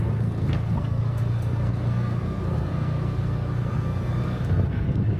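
Steady low rumble of a motor vehicle engine running close by.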